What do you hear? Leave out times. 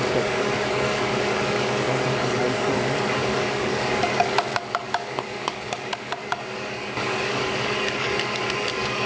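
Electric mixer motor running steadily, beating the eggs, sugar and liquids for the sponge batter.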